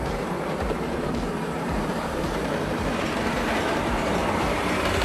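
Vintage Lima HO-scale BR 151 model locomotive running on the layout track: a steady whirring rattle from its ring-field motor, gears and wheels on the rails, growing slightly louder toward the end.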